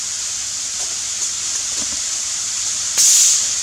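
Air rifle firing a line-tethered fishing spear into shallow water: one sharp shot about three seconds in, followed by a short hiss, over a steady background hiss.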